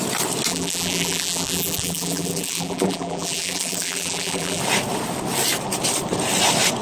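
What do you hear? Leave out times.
Plastic packaging being handled: a clear plastic bag and bubble-wrap mailer crinkling and rustling, with irregular crackles throughout and a few soft knocks.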